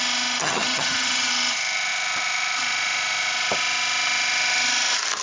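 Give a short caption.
Hydraulic log splitter running steadily with its pump drone while its ram forces a log onto the wedge: the wood cracks and splinters in sharp snaps.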